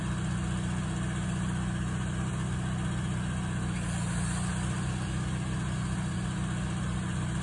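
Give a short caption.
Engine of a Ford E250 bucket-truck van idling steadily.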